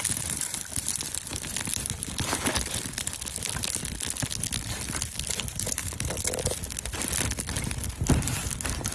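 Small fire of bark, dry twigs and split kindling crackling as it catches, with irregular sharp snaps and pops throughout.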